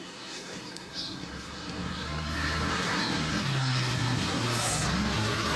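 A motor vehicle's engine running close by, getting steadily louder over several seconds as it approaches, with faint bird chirps.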